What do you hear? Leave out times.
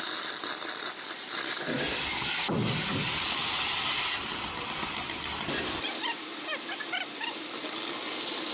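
Oxy-fuel cutting torch on a portable gas-cutting machine hissing steadily as it burns through thick steel plate.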